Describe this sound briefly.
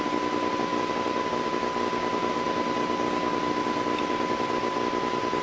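Steady hiss of videotape noise, with a steady high-pitched tone running through it.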